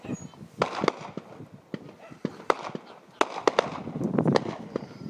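Fireworks display: aerial shells bursting in irregular sharp bangs and pops, with a denser run of bangs and a low rumble around four to five seconds in.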